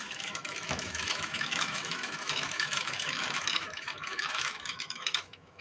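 Plastic balls rolling and rattling down the plastic spiral tubes and chutes of a Duplo-style brick marble run: a continuous rattle dense with small clicks for about six seconds, then a few last separate clicks as the balls come to rest.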